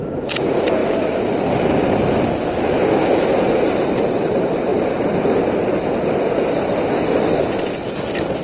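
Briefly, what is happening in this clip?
Wind rushing over the microphone of a paraglider in flight: a steady rush that swells and eases.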